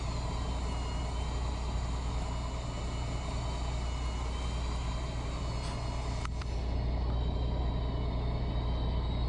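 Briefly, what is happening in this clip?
A boat's engine runs steadily with a low hum.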